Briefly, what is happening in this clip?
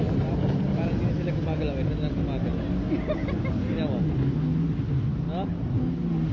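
Jet ski engines racing offshore, their pitch rising and falling again and again as the craft accelerate, turn and pass.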